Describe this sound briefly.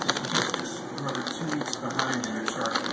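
Lab/Spaniel mix dog eating a treat, chewing and licking with faint irregular clicks and crinkling.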